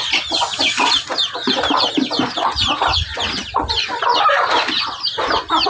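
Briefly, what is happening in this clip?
A flock of chickens clucking and chirping continuously while they feed, a dense chatter of short calls.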